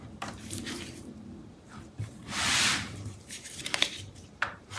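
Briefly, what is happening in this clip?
Plastic pry tool working along the seam of a laptop's bottom panel: several sharp clicks as the panel's clips pop free, and short scraping rushes of the tool along the edge.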